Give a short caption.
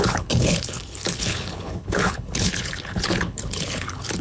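Slime squished and pressed by hand.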